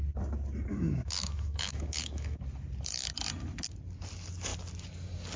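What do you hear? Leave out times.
Scattered metallic clicks and clacks from steel cable hardware and ratchet-strap buckles being handled.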